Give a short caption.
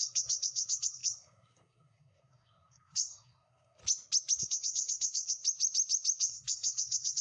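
Brown-throated sunbird (kolibri kelapa) singing.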